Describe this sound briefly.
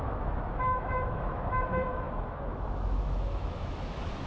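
Road traffic heard from a moving car on a wet road: a steady low road rumble.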